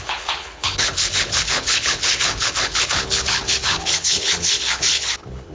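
Stiff-bristled scrubbing brush rubbing quickly back and forth over the moldy silicone seal at the bathtub-to-tile joint, about six strokes a second. The scrubbing grows louder about half a second in and cuts off suddenly near the end.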